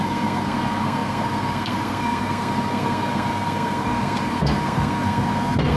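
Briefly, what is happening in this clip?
Steady kitchen appliance hum with a thin high whine, broken by a few light knocks and clicks.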